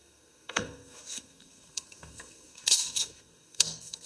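A few sharp metallic clinks and knocks as the cast aluminium starter motor end case is handled and shifted in a steel bench vise, the loudest about three seconds in.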